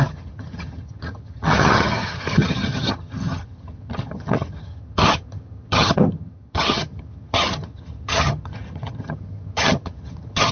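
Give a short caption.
Knife blade slicing through sheets of notebook paper as a sharpness test: a series of about a dozen short, quick paper-cutting rasps.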